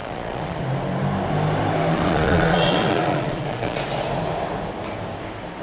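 A passing vehicle: an engine hum with a rush of noise that swells to a peak about halfway through and then fades away.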